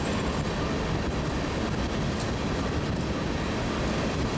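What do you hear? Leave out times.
KCS grain train of covered hopper cars rolling past, a steady loud noise of steel wheels on rails.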